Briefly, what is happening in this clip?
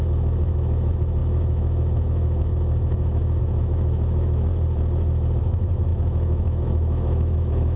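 A 2000 Dodge Ram 2500's 5.9 Cummins 24-valve inline-six turbo diesel running steadily at idle, heard from inside the cab, with a constant low rumble and no revving.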